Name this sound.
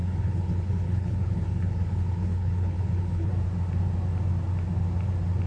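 hum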